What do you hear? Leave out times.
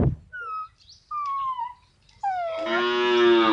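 Dogs crying at the nursing pile.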